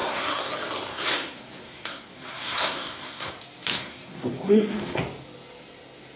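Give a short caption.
Paper adhesive tape being pulled off the roll in several short, sharp rips and wrapped around a cloth bundle.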